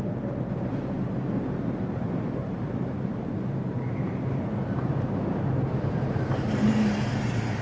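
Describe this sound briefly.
Sodium reacting violently with water.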